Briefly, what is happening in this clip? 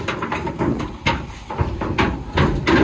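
Irregular rustling and scuffing of leaves and footsteps as someone walks through a garden plot of banana plants.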